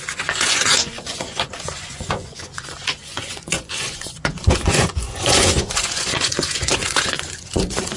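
A paper label band being pulled off a wood-framed galvanized metal sign: irregular crinkling and rubbing of paper, with scattered sharp taps and knocks as the sign is handled.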